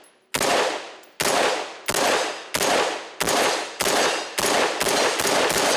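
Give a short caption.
Perun X16 carbine with a 3D-printed lower receiver firing a string of shots.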